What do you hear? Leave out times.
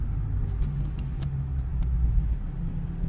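Ssangyong Musso's 2.9 turbo-diesel engine running as the vehicle drives at low speed, a steady low rumble heard from inside the cabin.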